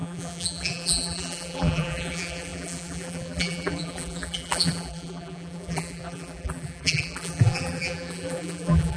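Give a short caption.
Table tennis balls clicking irregularly off bats and tables, with occasional low thuds and people talking across a sports hall.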